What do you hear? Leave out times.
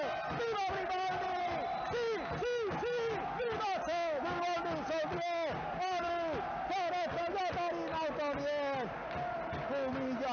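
Loud, excited shouting from a man's voice over a cheering crowd, celebrating a goal just scored.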